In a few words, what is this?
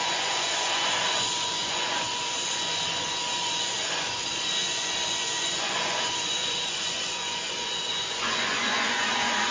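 vacuum cleaner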